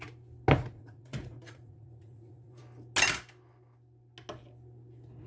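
Several separate knocks and clatters as a wooden soap-loaf mold with a silicone liner is handled and set down on a plastic cutting board over a metal sheet pan; the loudest knock comes a little past the middle.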